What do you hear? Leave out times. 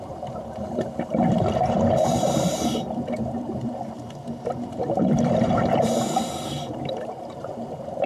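Scuba diver breathing through a regulator underwater.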